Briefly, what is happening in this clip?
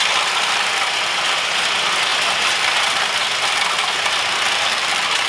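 Engine and cutting gear of a small walking-tractor sugarcane harvester running steadily, with a clattering mechanical rattle.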